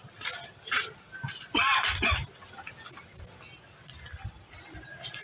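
A goat bleating once, a short wavering call about one and a half seconds in.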